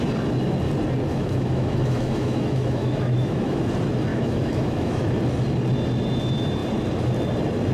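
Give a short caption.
Freight train rolling past at steady speed, its wagon wheels running on the rails with a constant low rumble and a faint high squeal.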